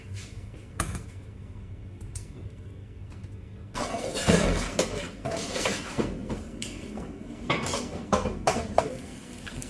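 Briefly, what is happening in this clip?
A few light taps.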